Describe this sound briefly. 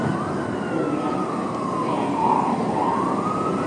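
A street siren wailing.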